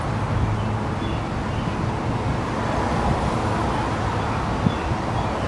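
Freight train of tank cars rolling steadily across a girder bridge, an even noise of wheels on rail, with a few faint high chirps.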